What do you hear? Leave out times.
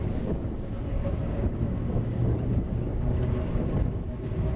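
Manx Electric Railway tramcar 32, dating from 1906, running along the line.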